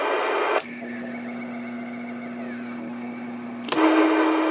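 Steady hiss with a low electrical hum, broken by a sharp click about a second in, after which it turns quieter with a lower hum. A second click comes near the end, where the louder hiss and a higher hum return.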